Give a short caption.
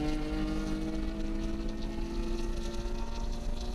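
Civic Si's K20Z3 2.0-litre four-cylinder engine pulling hard, heard from inside the cabin.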